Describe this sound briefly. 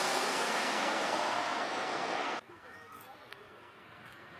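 Two jet airliners passing low overhead on landing approach, one after the other.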